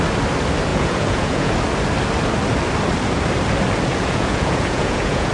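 Waterfall: the steady rushing hiss of falling water, even throughout with no breaks or separate splashes.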